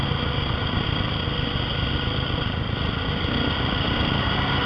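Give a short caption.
Dual-sport dirt bike engine running steadily as the bike rides along a dirt trail, picked up by a helmet camera.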